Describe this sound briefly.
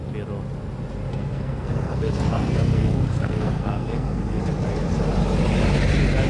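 Road traffic passing on a highway: a steady engine drone.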